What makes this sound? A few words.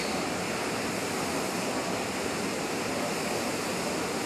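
fire extinguishing spray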